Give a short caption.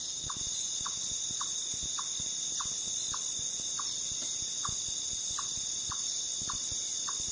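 A steady high-pitched insect chorus of crickets.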